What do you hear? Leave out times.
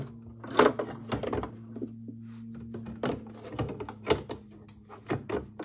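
A plastic embroidery hoop being fitted onto a Brother PE800 embroidery machine's carriage, with the fabric and clips handled around it: a string of clicks, knocks and rustles.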